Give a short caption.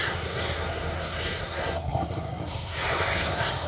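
Airbrush spraying paint, a steady hiss of air and paint over the low hum of its air compressor.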